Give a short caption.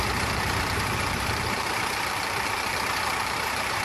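Backhoe loader's diesel engine idling steadily, heard close to the engine bay.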